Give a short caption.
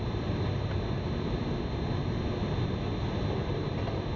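Machinery of a fried-snack extruder production line running, a loud steady mechanical din with a thin high whine over it.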